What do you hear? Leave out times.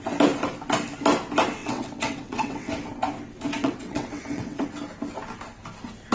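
Irregular small clicks and light knocks of electrical wires and small plastic fittings being handled and fitted on a wooden wiring board.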